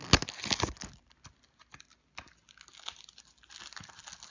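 Plastic shrink-wrap being torn and peeled off a DVD case: sharp crackles in the first second, then quieter crinkling of the plastic that picks up again near the end.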